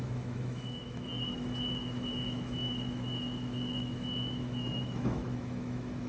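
Sydney Trains Waratah double-deck train standing at an underground platform with a steady low hum, while its door-closing warning beeps about twice a second for some four seconds; the doors then shut with a single thump about five seconds in.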